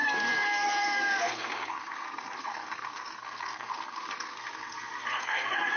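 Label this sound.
rooster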